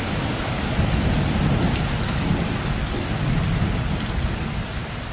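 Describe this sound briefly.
Steady rain falling, with scattered drops ticking and a low rumble of thunder underneath.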